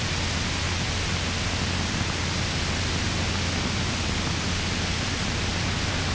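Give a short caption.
Robinson R22 helicopter in flight: a loud, steady rush of noise with a constant low hum underneath.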